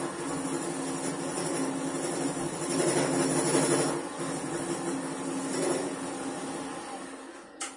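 Drill press motor running a valve-seat cutter into a Kawasaki KLX150 cylinder head, a steady hum. It dies away near the end and a single sharp click follows.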